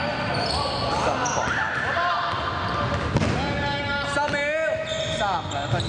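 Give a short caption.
A basketball bouncing on a hardwood court during a game, with players' voices calling out, all echoing in a large sports hall.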